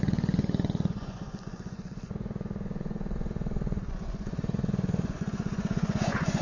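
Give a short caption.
Mini bike's small single-cylinder engine running with a steady, even firing beat.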